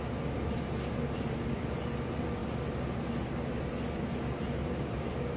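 Steady mechanical drone of a running fan or ventilation unit, even and unbroken throughout.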